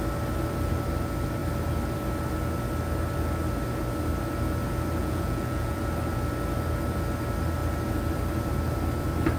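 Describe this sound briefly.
Air-conditioner condensing unit with only its condenser fan motor running, a steady low hum and whir of fan and moving air. The compressor is not running: it draws no current, a no-cooling fault the technician suspects is a dead compressor.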